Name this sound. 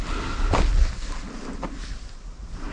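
footsteps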